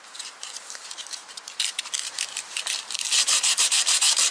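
Painted plastic car bumper being hand-sanded with a small piece of sandpaper, in quick back-and-forth strokes of about seven a second. The strokes are light and sparse at first, then become steady and louder from about two and a half seconds in.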